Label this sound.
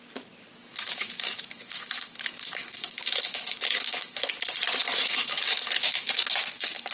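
packaging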